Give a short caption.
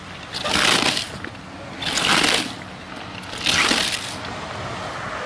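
Shredded white cabbage tossed and squeezed by gloved hands in a bowl.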